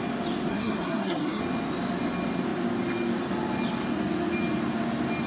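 Steady drone of a Sound Transit Sounder push-pull commuter train, its diesel locomotive and on-board power running, with several low held tones under an even rumble.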